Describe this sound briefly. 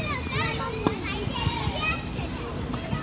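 Children's high-pitched voices shouting and calling at play throughout.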